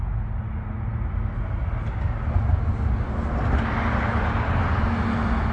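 Road traffic noise: a steady low rumble, with a rushing sound of a passing vehicle growing louder about three and a half seconds in.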